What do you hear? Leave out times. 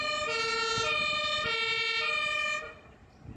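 German two-tone fire engine siren (Martinshorn) sounding a steady alternating low-high call as the fire engine approaches on an emergency run.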